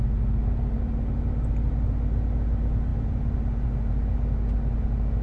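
Ford F-150 pickup engine running steadily, heard from inside the cab as a low, even hum, with Cerma engine treatment freshly added to its oil.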